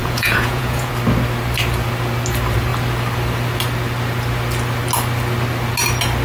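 A metal spoon clinking lightly against a ceramic bowl of hardtack soaked in milk: a handful of scattered sharp clicks, several close together about six seconds in, over a faint steady low hum.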